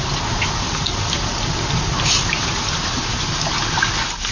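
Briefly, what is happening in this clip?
Chicken breast pieces frying in hot oil.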